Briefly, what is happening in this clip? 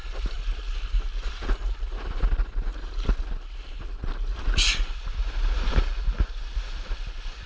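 Wind buffeting the microphone over choppy sea water lapping and splashing around a stand-up paddleboard.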